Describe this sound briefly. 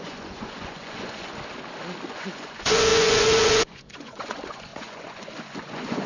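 Splashing of a person running and wading through knee-deep river water.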